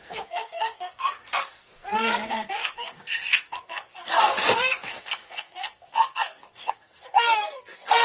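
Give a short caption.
Baby laughing hard, in many short bursts of high-pitched laughter one after another.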